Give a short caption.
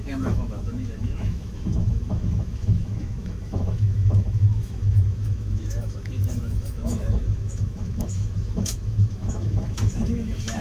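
Passenger train moving slowly past a train on the next track.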